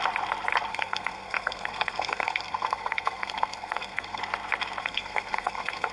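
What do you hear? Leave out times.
Underwater crackle heard on a shallow seabed: a dense, steady patter of many tiny irregular clicks.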